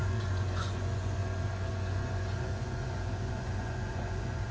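KitchenAid stand mixer running with its metal meat grinder attachment, a steady motor hum as raw chicken is fed in and ground. A brief click comes about a second in.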